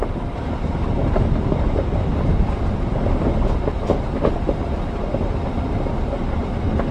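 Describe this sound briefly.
Vehicle driving a forest road: a steady low road rumble with scattered knocks and clicks from bumps and stones under the tyres.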